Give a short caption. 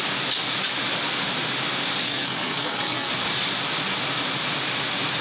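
Automatic carton freezer machinery running: a steady, loud rushing noise with a low hum underneath.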